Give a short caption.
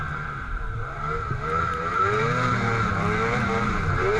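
Snowmobile engine heard from on the sled, revving up and down again and again as it pushes through deep snow.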